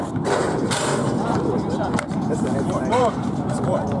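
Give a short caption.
Outdoor pickup basketball: indistinct voices of players and onlookers calling out, over a run of short sharp knocks from a basketball dribbled on the asphalt court and sneakers on the blacktop.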